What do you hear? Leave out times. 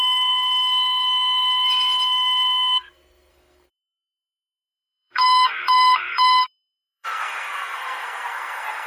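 Fire dispatch two-tone page.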